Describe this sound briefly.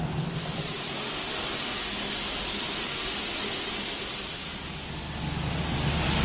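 RATP MP05 rubber-tyred metro train.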